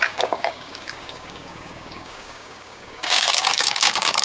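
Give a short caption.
Car tyre rolling over and crushing plastic toys and small objects: repeated cracking, crunching and snapping of breaking plastic.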